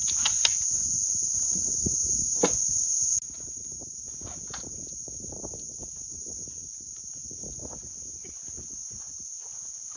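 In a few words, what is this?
insects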